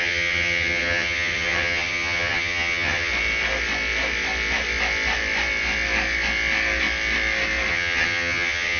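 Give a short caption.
Electric dog grooming clippers running with a steady buzz as they are worked through a dog's thick coat, with a faint click or two.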